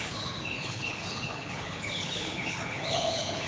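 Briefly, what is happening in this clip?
Several short, high whistled animal calls at different pitches over a steady background hiss.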